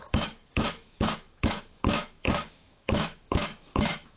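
Stone pestle pounding small onions (shallots) in a stone mortar: about ten sharp, even knocks, a little over two a second, stopping near the end.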